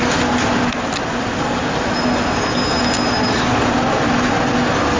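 Steady hum of a Southeastern Class 375 Electrostar electric multiple unit standing in the station, not yet departing. A low steady drone runs under a general noise haze, with two sharp clicks about a second in and a faint high whine in the middle.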